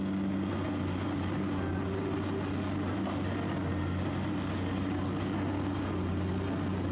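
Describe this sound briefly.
Komatsu PC200 hydraulic excavator's diesel engine running at steady working revs while the machine digs, a constant low hum.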